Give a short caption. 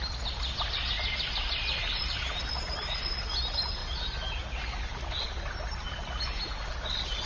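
Birds chirping and trilling in short repeated phrases, many falling in pitch, over a steady low rumble.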